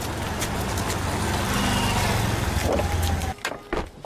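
An SUV's engine running as it drives slowly closer, growing louder toward the middle before it cuts off suddenly near the end. Two sharp knocks follow.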